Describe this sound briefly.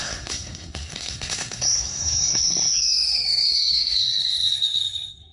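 Ground firework spraying sparks.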